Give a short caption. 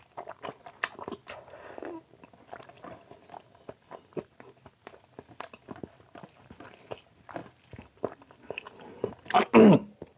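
Close-miked eating by hand: wet chewing and smacking of mouthfuls of rice with mutton fat and potato curry, between squishing sounds of fingers mixing rice into the curry.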